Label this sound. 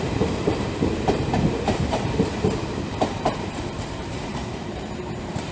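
train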